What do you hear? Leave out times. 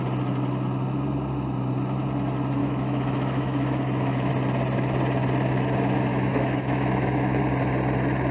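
Sunward mini excavator's engine running steadily, a constant low hum with overtones, as the machine travels and works on gravel.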